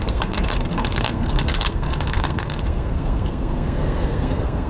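Quick small metallic clicks and taps of a hex driver and a small screw working into an aluminium servo post and carbon-fibre servo plate, thick for about three seconds and then thinning to a few faint ticks.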